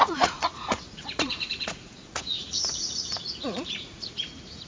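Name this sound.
chicken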